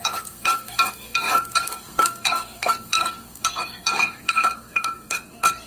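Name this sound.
spoon and pan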